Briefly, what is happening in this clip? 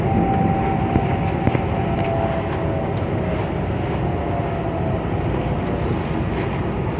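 Inside an EMU900 electric commuter train slowing into a station.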